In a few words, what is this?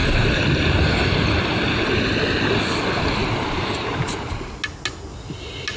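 stream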